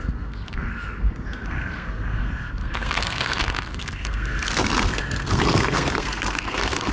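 A crow cawing in a quick run of about six calls, half a second apart, followed from about halfway through by the crinkling of a plastic bag of nuts being rummaged through, which is louder.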